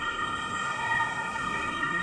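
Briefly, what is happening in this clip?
Two-tone emergency horn of a fire brigade crew transport van, stepping back and forth between two pitches.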